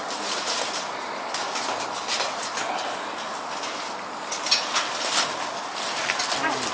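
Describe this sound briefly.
Footsteps and the rustle of clothing and undergrowth as people move on foot.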